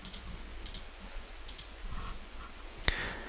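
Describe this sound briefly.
A handful of faint, scattered clicks from a computer mouse over a low, steady hum of room tone.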